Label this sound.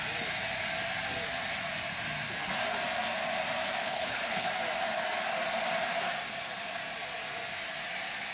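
steam locomotive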